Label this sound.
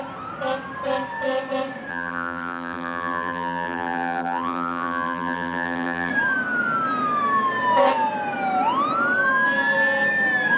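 fire engine siren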